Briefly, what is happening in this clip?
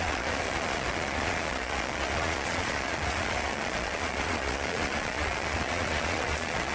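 A steady, even rushing noise with no breaks or distinct strokes, like falling rain or flowing water.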